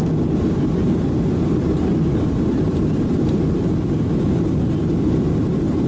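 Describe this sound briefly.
Steady, deep cabin noise inside a Boeing 737-700 climbing out after takeoff: its CFM56-7B turbofan engines and the airflow over the fuselage, heard from a seat beside the wing.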